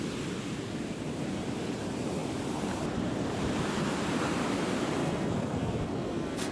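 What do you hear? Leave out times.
Ocean surf breaking and washing up a sand beach.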